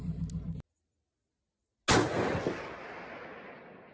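A single shot from a .280 Ackley Improved rifle, sharp and loud, followed by a long rolling echo that dies away over about two seconds.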